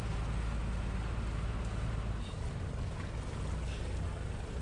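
A tour boat's inboard engine running with a steady low drone while under way.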